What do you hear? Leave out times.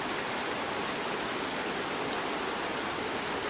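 Heavy tropical rain pouring down steadily onto pavement and plants: a dense, even hiss that does not let up.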